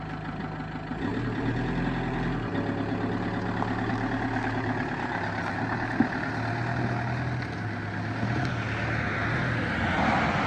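Motorhome engine running, first idling, then getting louder about a second in as the van pulls away and drives off. A louder rushing noise rises near the end.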